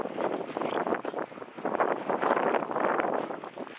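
Gusty wind buffeting the camera microphone, mixed with footsteps of someone walking. The noise rises and falls unevenly and drops away suddenly at the very end.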